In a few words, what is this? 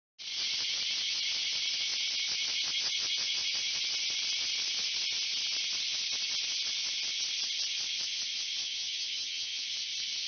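cicada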